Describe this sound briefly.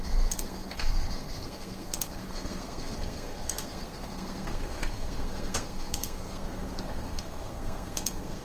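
Scattered clicks of a computer mouse, a dozen or so at uneven intervals, over a faint steady hum.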